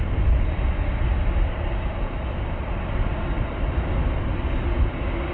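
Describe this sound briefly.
Boeing 747's four turbofan engines running at taxi power as the jet rolls slowly forward: loud, steady jet noise with heavy low rumble.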